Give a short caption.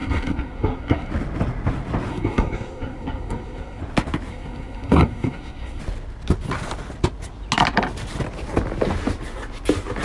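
Cardboard shipping box being handled and opened.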